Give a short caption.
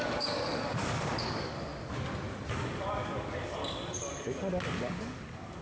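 Basketball game sounds in a gymnasium hall: a ball bouncing on the hardwood floor, with players and spectators calling out.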